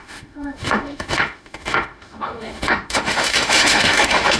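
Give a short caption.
Kitchen knife chopping on a wooden cutting board, cutting konjac brown-rice cakes into large chunks.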